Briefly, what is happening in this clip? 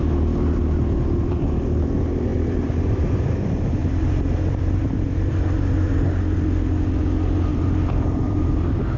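Go-kart engine running flat out, heard from on board.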